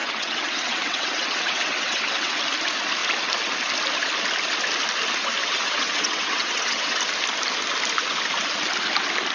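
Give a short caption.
A shallow stream trickling steadily over a limestone creek bed, an even babble of running water.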